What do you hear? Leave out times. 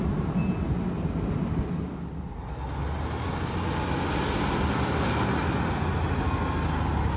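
Diesel fire engines running on the road: one engine's sound fades away as it moves off.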